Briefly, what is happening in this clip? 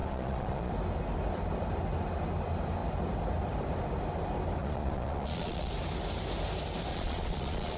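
DeVilbiss Tekna ProLite paint spray gun hissing as the trigger is pulled, spraying waterborne basecoat at about 18 psi.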